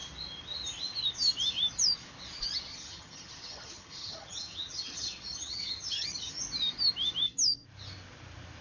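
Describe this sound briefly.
Double-collared seedeaters (coleiros) chattering and singing together.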